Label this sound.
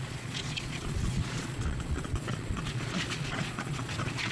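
leaf rustling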